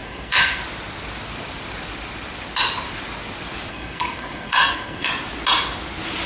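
A metal spoon clinking against a ceramic bowl while scooping stew: about six short, bright clinks at uneven intervals, most of them in the second half.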